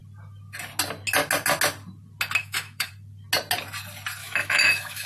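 Metal spoon clinking and scraping against a small stainless-steel saucepan of milk in short runs of quick taps, as sugar is spooned in and stirred.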